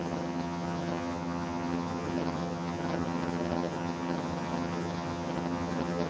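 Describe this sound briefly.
Airboat-320 SE airboat's engine and air propeller running loud at a steady speed, with an even drone and no change in pitch.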